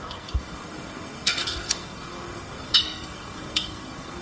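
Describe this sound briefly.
Metal kitchen tongs clicking and clinking against an air fryer basket and a ceramic plate while cooked prawns are lifted out: a scattered series of short, ringing clinks.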